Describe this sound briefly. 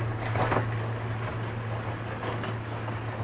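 Ohmi Railway 901F electric train passing, its wheels clacking over the rail joints.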